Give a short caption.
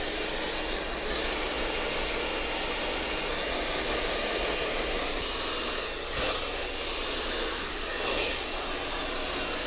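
Handheld hair dryer running steadily, blowing hot air on long hair that is pulled straight with a round brush.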